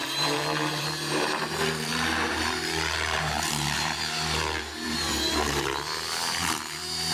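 Align T-Rex 600E electric RC helicopter flying aerobatics: the whir of its rotor blades with a high motor whine, both rising and falling in pitch as it manoeuvres.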